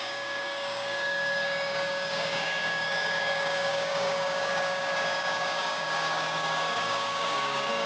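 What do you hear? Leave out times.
Router spindle on a homebuilt CNC machine running with a steady whine as it carves a wooden sign, while the stepper motors driving the axes add low tones that shift in steps as the machine moves.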